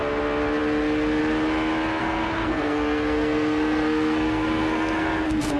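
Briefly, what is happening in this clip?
Acura LMP2 prototype's V8 engine at racing speed, heard from the cockpit.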